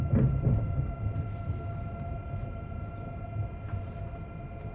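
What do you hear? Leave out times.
Siemens Velaro E320 (Eurostar Class 374) electric train under power on 3,000 V DC, its IGBT traction inverter giving a steady whine of several fixed tones over a low running rumble.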